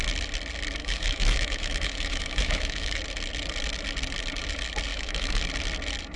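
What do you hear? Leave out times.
Bicycle riding along a gravel track: wind buffeting the microphone as a heavy low rumble, over the steady crunch and rattle of the tyres on loose gravel and dirt.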